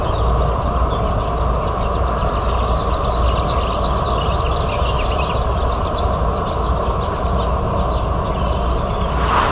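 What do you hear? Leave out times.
Outdoor lakeside ambience: a steady low background rumble with bouts of faint bird chirping that come and go several times.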